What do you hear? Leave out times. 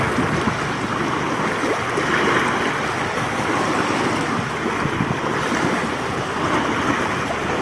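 Wind and choppy water lapping and splashing, with wind rumbling on the microphone.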